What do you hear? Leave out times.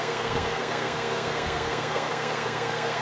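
Steady background hum with an even hiss, holding one level throughout with a few faint steady tones in it: machine or room noise, with no distinct event.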